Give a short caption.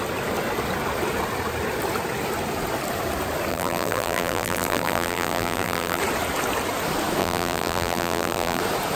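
Small rocky mountain stream running over riffles and little cascades, a steady rush of water.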